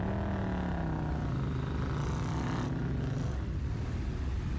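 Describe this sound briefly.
Honda Africa Twin CRF1100 DCT's parallel-twin engine running under load off-road.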